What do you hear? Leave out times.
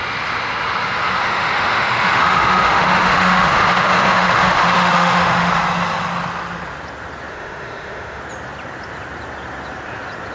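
A train passing.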